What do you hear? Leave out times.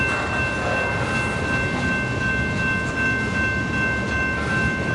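Freight train of tank cars rolling past: steady rumble and steel-wheel noise from the cars. Over it a grade-crossing bell rings, heard as steady high tones that carry on after the last car has gone by.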